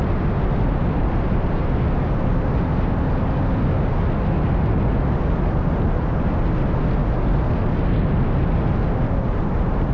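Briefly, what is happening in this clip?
Ferrari GTC4Lusso with a Capristo exhaust driving at speed, heard from a camera mounted outside the car: a heavy, steady rush of wind on the microphone over a low exhaust drone, with faint engine tones rising and falling now and then.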